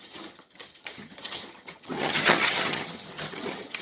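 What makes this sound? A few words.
puppy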